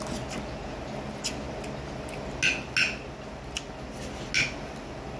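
Cutlery clinking against dishware while eating: two sharp clinks close together about halfway through and a third near the end, among lighter taps.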